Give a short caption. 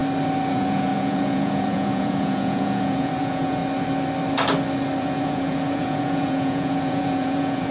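Steady whir and hum of a homebrew 3-500Z valve linear amplifier and its high-voltage supply running keyed up, delivering about 650 watts into a dummy load. The sound is a low steady tone with a higher one over an even rushing noise.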